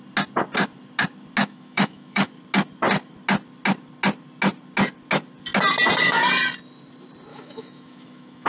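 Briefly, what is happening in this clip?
Aerosol spray-paint can being shaken.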